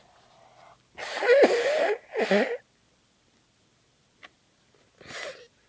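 A woman sneezing uncovered. A faint breathy build-up leads into a loud sneeze in two bursts about a second in. A shorter, quieter burst follows near the end.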